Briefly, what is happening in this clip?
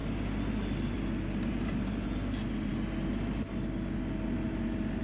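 JCB 4CX backhoe loader's diesel engine running steadily under hydraulic load as the rear backhoe drags its bucket across loose gravel.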